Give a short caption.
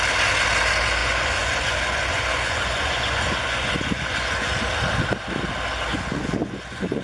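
Diesel-electric freight locomotive R157 running slowly while hauling loaded flatcars during shunting: a steady engine drone with rolling wheel and rail noise.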